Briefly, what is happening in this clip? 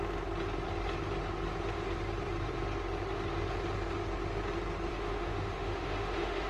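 Steady mechanical hum of a running motor, like a fan.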